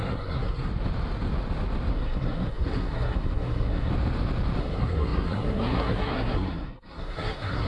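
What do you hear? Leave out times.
Motorcycle on the move, its engine mixed with heavy wind rumble on the microphone.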